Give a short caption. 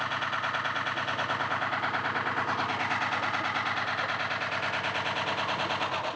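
Front-loading washing machine running flat out, its spinning drum making a loud, rapid, even hammering rattle over the hum of the motor.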